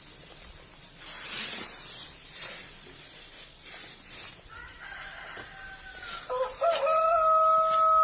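A rooster crowing, starting about five seconds in: a higher opening phrase, then a rise into one long held note that is the loudest sound and stops near the end. Before it, faint rubbing of a cloth wiping frosted car window glass.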